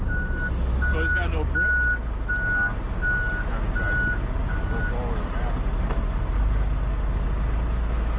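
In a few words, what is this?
backup alarm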